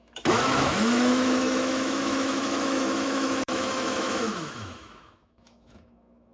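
Countertop blender motor blending a full jug of soymilk smoothie mix. It starts about half a second in and spins up quickly to a steady speed, runs for about four seconds, then winds down in pitch and stops.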